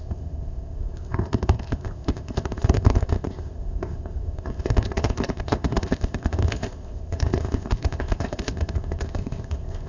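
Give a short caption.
Computer keyboard typing in quick bursts of key clicks with short pauses between them, over a low steady hum.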